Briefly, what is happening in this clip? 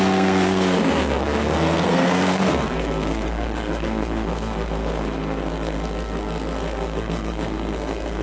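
Race car engine heard from inside the cockpit.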